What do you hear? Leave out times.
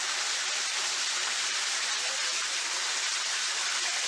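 Small waterfall splashing into a rock pool.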